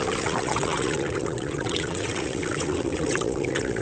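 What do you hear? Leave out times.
Water splashing and trickling as a kayak is paddled, with irregular dips and drips of the paddle over a steady wash of water.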